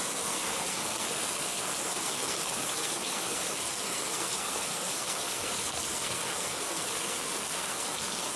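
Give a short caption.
Steady rain falling: an even, unchanging hiss of many drops.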